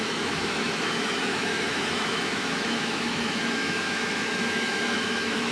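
Xiaomi Roborock S5 robot vacuum running: a steady whirr of its suction fan and brushes, with a faint high whine held at one pitch.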